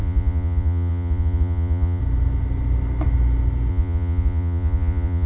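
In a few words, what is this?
electrical hum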